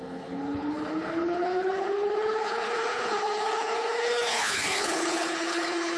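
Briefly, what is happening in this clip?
Motorcycle engine accelerating hard toward the listener with its pitch climbing steadily.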